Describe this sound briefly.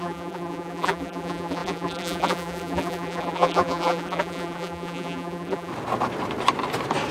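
A thin birch bark strip being pulled and threaded through punched holes around the rim of a birch bark container.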